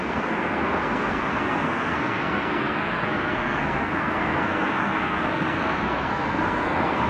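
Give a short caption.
Jet airliner's engines at takeoff power during the takeoff roll and climb-out.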